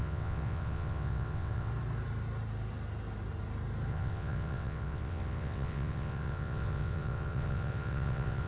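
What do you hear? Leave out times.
Can-Am Defender side-by-side UTV driving, heard from inside its cab: a steady engine and drivetrain drone with a faint whine.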